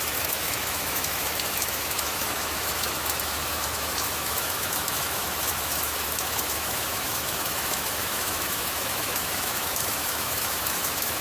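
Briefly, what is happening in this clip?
Heavy rain falling steadily on a street and parked cars: a dense, even hiss with many fine drop ticks.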